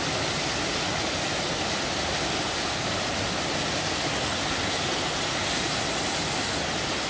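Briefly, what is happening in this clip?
Waterfall pouring down steep rock slabs into a plunge pool.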